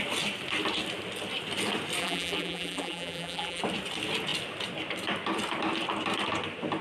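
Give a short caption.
Wooden spatula stirring syrup in a stainless steel pan, scraping and knocking irregularly against the pan's bottom and sides.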